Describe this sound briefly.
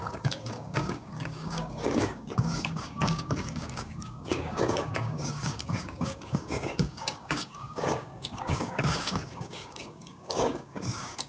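Two people eating rice and curry by hand: close-up chewing and lip-smacking, a steady run of irregular wet clicks, with fingers working rice on steel plates.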